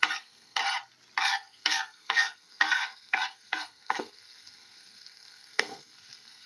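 Kitchen knife scraping chopped coriander off a plastic chopping board into a steel cooking pot, about ten quick scrapes in the first four seconds, then two sharp knocks near the end.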